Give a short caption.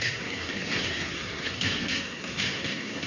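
Battery-powered Plarail Thomas the Tank Engine toy train running along plastic track pulling two coaches: a steady whirring of its small gear motor with occasional sharp clicks.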